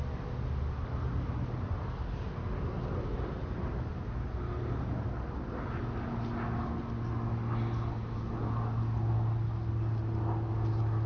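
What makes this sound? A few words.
engine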